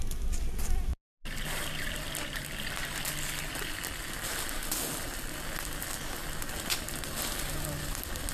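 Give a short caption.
Wood fire crackling with many sharp pops and clicks.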